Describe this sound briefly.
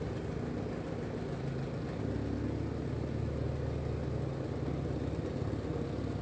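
Champion PC9045F petrol plate compactor running steadily under load, its vibrating plate compacting a bed of crushed-stone screenings.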